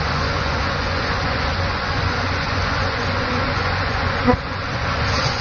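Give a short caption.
A large swarm of honeybees buzzing around and over an open hive box as a steady, dense hum. Now and then a louder buzz briefly rises and falls in pitch, several times in all.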